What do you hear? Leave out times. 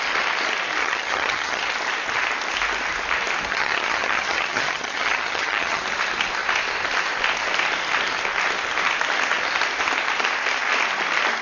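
Sustained applause from a large concert audience, many hands clapping in a dense, steady patter.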